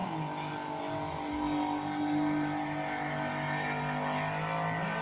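Racing boat's engine at full throttle passing close by: its pitch drops sharply just at the start as it goes past, then holds a steady drone as it pulls away.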